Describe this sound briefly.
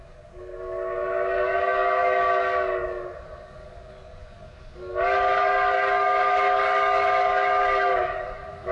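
Steam locomotive's chime whistle sounding a chord of several notes in repeated blasts. Two softer, swelling toots come first.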